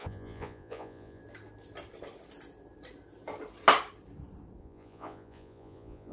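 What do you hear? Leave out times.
Bauer 10-inch sliding compound miter saw running and cutting through a test board.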